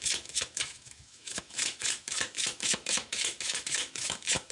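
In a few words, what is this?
playing cards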